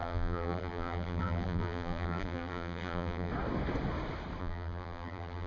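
Wind buffeting the microphone, a steady low rumble, over the wash of the sea.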